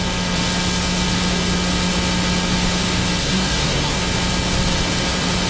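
Steady tape hiss with a low mains-type hum and faint high steady whines from an old VHS camcorder recording, with no room sound or voices.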